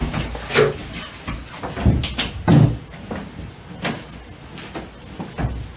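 Scattered knocks and thumps of someone getting up from a table and moving off through a house, with a door moving; the loudest knock comes nearly two and a half seconds in.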